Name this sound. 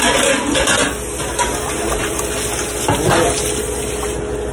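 stirring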